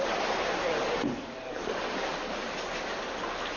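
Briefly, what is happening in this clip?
Steady rush of river current.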